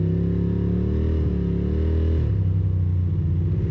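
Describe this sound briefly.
Ducati Monster's V-twin engine pulling away with the pitch rising.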